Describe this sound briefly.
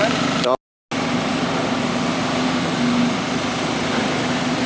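Demolition excavators running steadily with diesel engines and hydraulics, with the crunch and clatter of concrete rubble being crushed and broken.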